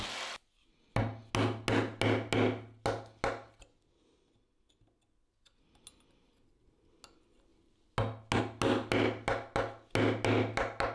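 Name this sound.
reciprocating saw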